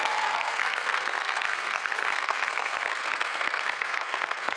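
Large crowd applauding steadily, a dense patter of many hands clapping.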